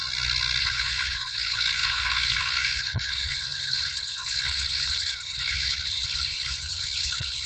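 Massey Ferguson 185 tractor's diesel engine running under load while it drives a rotary tiller, heard as a steady mechanical rattle, with gusts of wind buffeting the microphone in an uneven low rumble.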